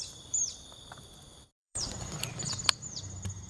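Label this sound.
animal chirps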